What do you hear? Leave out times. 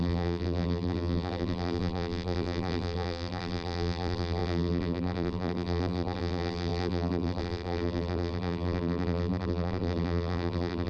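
Narrow-gauge steam locomotive under way, a steady running noise of the engine and its wheels on the rails.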